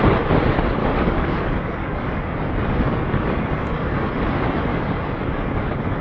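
Steady wind rush on the microphone from riding a motorcycle at road speed, with the Bajaj Avenger 220's engine running underneath.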